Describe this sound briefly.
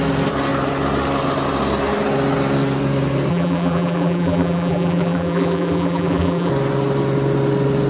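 Electric-motor-driven rice huller running steadily with a constant hum while paddy grain feeds through it and is husked into rice.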